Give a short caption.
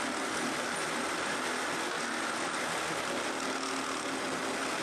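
Corded electric drill driving a hole saw through steel channel lubricated with cutting fluid.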